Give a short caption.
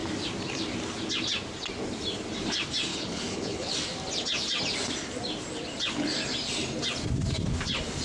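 Rustling and scraping of a heavy diving suit being handled and pulled up over the legs, as many short crackles.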